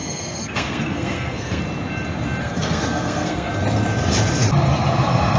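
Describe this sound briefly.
Calgary CTrain light-rail train accelerating.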